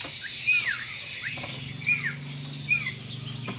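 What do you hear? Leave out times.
White-rumped shama (murai batu) singing in bursts of varied whistled and chirping phrases, with a few sharp loud notes.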